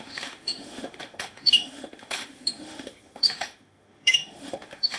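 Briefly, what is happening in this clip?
Handheld wooden slicer with a metal blade worked by hand through a dry sheet, chopping it into thin sticks.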